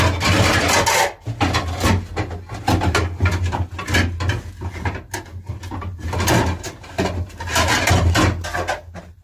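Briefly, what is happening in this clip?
Dishes and plastic kitchenware being handled on shelves in a small room: irregular clattering, knocks and scraping.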